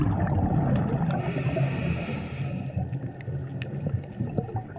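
Underwater water noise, a dense gurgling rush against the camera as the diver swims toward the surface, with scattered small clicks and knocks of gear. The rush swells louder near the end.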